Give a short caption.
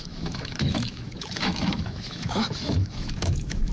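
A large striped bass being hauled out of the water in a landing net over a boat's side: water splashing and sloshing.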